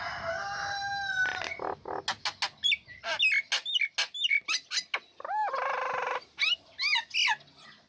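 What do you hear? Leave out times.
Female myna (jalak nias) singing energetically: a long, varied string of whistles, quick runs of clicks and harsh chattering notes.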